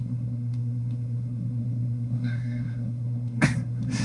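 Steady low electrical hum with a few faint clicks, then a short, sharp breath near the end.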